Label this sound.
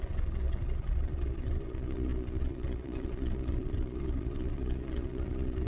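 diesel engine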